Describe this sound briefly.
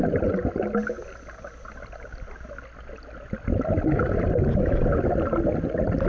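Scuba regulator exhaust bubbles rumbling and gurgling underwater, heard through an underwater camera.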